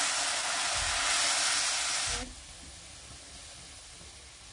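Water splashed into hot oil with fried onion, garlic, chilli and spice powder in a kadhai: a loud sizzling hiss that drops suddenly about two and a half seconds in to a quieter, steady sizzle. The water is added so the spices don't burn.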